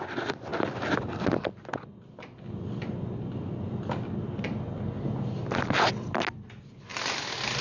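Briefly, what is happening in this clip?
Handling noise of a handheld phone being moved and gripped.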